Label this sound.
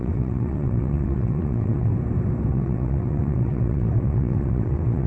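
traffic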